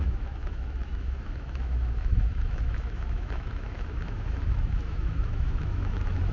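Street ambience in light rain: rain falling over a steady low rumble of traffic, with a dull thump at the very start and a smaller one about two and a half seconds in.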